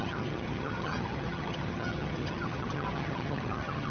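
Canada geese giving short calls, several in a row, over a steady low rumble.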